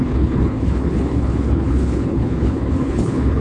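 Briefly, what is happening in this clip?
Water pouring from a steel vessel into a hot kadai of jackfruit pieces fried in ghee, a steady low rushing.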